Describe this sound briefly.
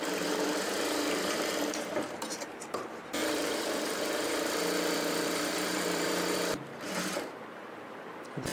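Sewing machine stitching fabric in stops and starts.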